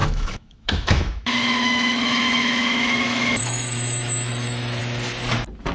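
Interior door handled, with knob and latch clicks and a knock, then a garage door opener's motor running steadily for about four seconds with a hum and a high whine as the garage door rises, then the doorknob clicks again near the end.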